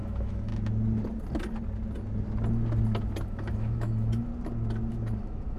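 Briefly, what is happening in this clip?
2003 Land Rover Discovery 2's V8 engine running at low revs in the cabin as the truck crawls over rough ground, a steady low drone. Over it come frequent clicks and rattles as the body and loose contents jolt on the rocks.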